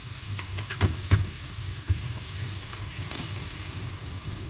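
Tripe-boiling broth poured from a stainless steel pot into a pot of stir-fried tripe, hissing and sizzling steadily as it hits the hot pan. A few light knocks come through, about a second in and again after three seconds.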